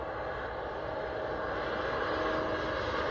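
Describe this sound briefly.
Jet airliner's engines as it approaches low, a steady engine noise with a whine, growing louder throughout.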